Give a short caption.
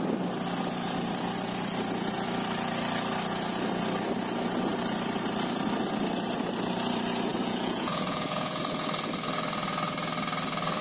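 Single-cylinder air-cooled engine of a Breckner mini excavator running steadily with a knocking beat.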